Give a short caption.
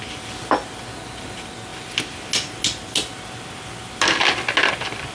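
Claw hammer tapping pecans in the shell to crack them open: faint, irregular sharp taps and cracks, some in quick pairs.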